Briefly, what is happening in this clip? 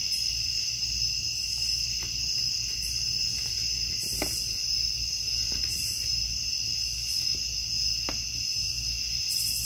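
Crickets chorusing: a steady, unbroken high trill, with a few faint ticks now and then.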